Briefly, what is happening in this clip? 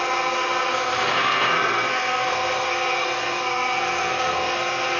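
Norton 8" x 24" hydraulic surface grinder running idle, its motors giving a steady, many-toned electric hum-whine. Four brief louder swells of noise rise over it.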